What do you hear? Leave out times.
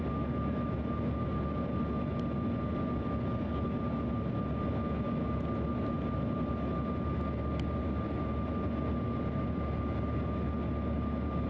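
Cabin noise aboard a Bombardier CRJ-900 on approach with flaps extended: a steady rush of airflow and the hum of its rear-mounted turbofan engines, with a steady high whine.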